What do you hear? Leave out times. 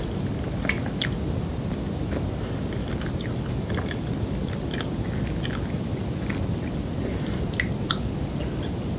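Steady faint room noise with scattered small, sharp clicks and ticks.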